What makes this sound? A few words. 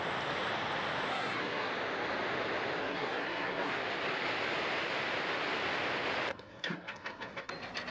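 ocean surf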